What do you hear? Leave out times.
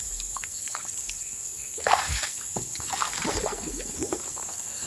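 A steady high-pitched drone of forest insects, with water sloshing and splashing now and then and a few sharp knocks.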